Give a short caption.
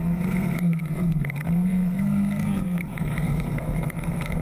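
Off-road 4x4 engine running hard, its revs rising and falling repeatedly, with frequent knocks and rattles as it crosses rough sandy ground.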